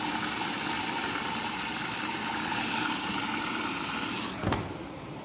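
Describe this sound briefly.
Samsung front-loading washing machine filling with water, the supply rushing in through the inlet valve and detergent drawer as an even hiss.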